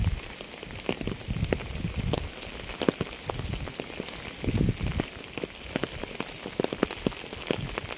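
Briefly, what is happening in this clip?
Rain falling steadily: a constant hiss with many individual drops tapping close by, some of them heavier thuds.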